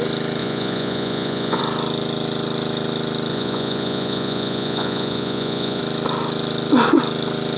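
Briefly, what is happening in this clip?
A steady engine hum running evenly.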